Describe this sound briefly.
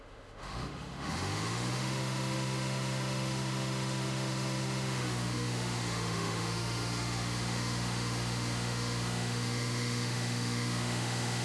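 Multirotor drone's motors and propellers humming steadily as it flies.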